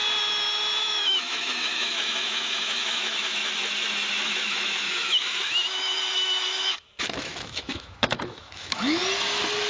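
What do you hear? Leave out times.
Milwaukee M18 Fuel hammer drill boring a 2-inch bit down into a green ash log. Its motor whine sags in pitch as the bit bites in and loads up. It runs in several goes, stopping and spinning back up with a rising whine.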